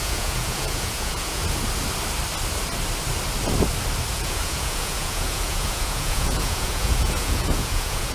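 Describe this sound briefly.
Seljalandsfoss waterfall's steady roar of falling water and spray, heard close up from the path behind the falls.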